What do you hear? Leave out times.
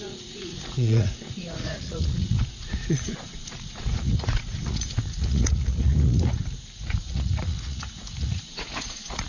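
Footsteps on a concrete sidewalk during a dog walk, a steady run of short hard steps.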